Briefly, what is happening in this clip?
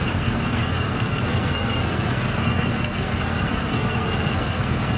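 Heavy truck's diesel engine idling steadily, with a faint steady high-pitched whine over it.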